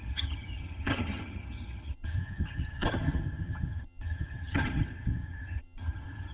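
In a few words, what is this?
catcher's mitt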